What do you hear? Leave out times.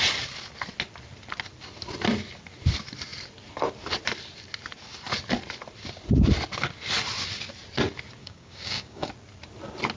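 Hand kneading whole-wheat atta dough in a bowl: irregular squishing and tearing of the sticky dough.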